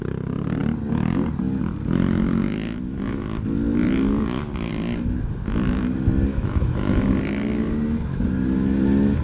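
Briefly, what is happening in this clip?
KTM 300 two-stroke dirt bike engine running under way, revving up and easing off again and again through the throttle and gears. Occasional knocks and rattles come from riding over bumps.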